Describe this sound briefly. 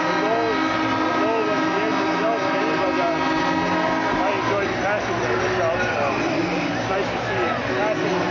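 Arena goal horn sounding one steady chord over a cheering crowd, signalling a home-team goal.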